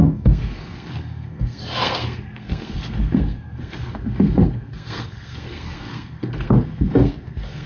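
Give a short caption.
A spatula folding whipped egg whites into cake batter in a large stainless-steel bowl. Soft swishing of the batter is broken by irregular knocks of the spatula against the metal bowl.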